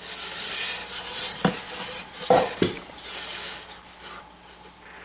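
Rubbing and scraping as a painting panel is slid and turned on a rubber grip mat, with three sharp knocks of the board as it is lifted and set down, the loudest about two seconds in.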